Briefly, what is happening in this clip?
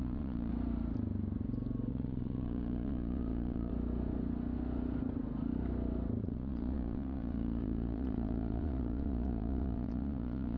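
ATV engine running steadily while riding on a muddy trail.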